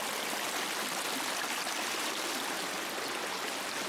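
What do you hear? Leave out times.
Shallow rocky stream flowing over stones: a steady rush of running water, swelling a little now and then.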